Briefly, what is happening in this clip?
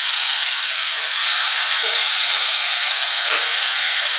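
Pancake batter sizzling steadily on a hot stovetop griddle as it is poured onto it from a blender jar, with an occasional faint click.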